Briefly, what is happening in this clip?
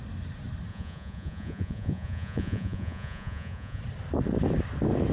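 Twin-engine jet airliner's engines on landing.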